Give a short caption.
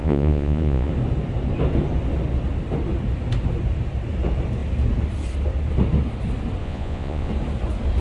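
Passenger train carriage running along the track, heard from inside the cabin: a steady low rumble with occasional faint clicks and knocks.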